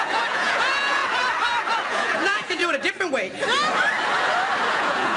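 A woman's loud theatrical wailing in long, sliding cries: a staged funeral lament by a professional mourner. Studio audience laughter runs under it.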